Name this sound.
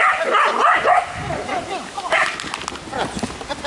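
dog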